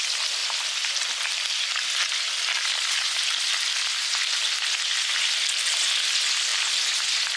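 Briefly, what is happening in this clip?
Chicken livers and sliced mushrooms sizzling as they fry in a stainless steel pot.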